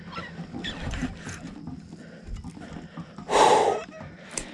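A man breathing hard with excitement, short huffs and a heavy breath out about three and a half seconds in.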